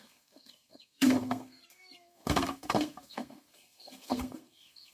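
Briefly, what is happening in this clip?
Sharp knocks on wood, struck about fifteen times at an uneven pace. Between the blows, chickens cluck and chicks cheep.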